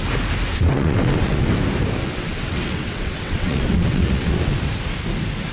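Steady rain with thunder: a loud rumble about half a second in that rolls off over a couple of seconds, then softer low rumbles later on.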